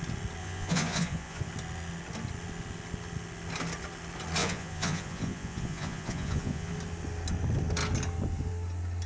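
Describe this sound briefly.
Diesel engine of a Nissan/Hanix 450 4.5-ton mini excavator running while the boom and arm are worked and the upper structure slews.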